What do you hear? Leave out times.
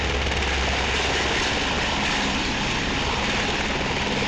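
Squirrel rescue helicopter's turbine engine and main rotor running at high power as it lifts off and hovers low: a loud, steady turbine whine over a dense low beat from the rotor.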